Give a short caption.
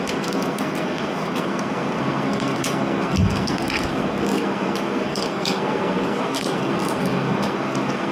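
Fingers peeling the shell off a boiled balut duck egg.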